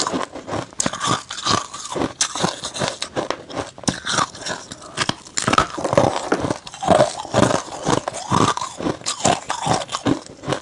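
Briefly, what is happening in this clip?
Bites and chewing of chunks of freezer frost, close to the microphone: dense, irregular crunching throughout.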